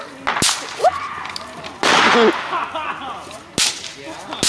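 Small fireworks going off: a quick pair of sharp cracks about half a second in, a louder noisy burst about two seconds in, then two more single cracks near the end.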